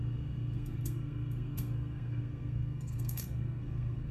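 Pennies clinking against one another as fingers sort through them in an open palm: a few light, sharp clicks, bunched together about three seconds in, over a low steady hum.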